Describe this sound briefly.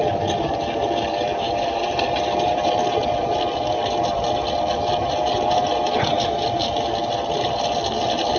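Miniature gondola lift running: a steady motor-and-cable hum with a few faint clicks.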